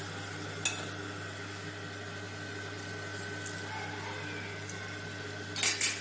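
Batter balls deep-frying in hot oil in a steel kadhai, a steady sizzle over a steady low hum. There is a click about half a second in and a short clatter near the end.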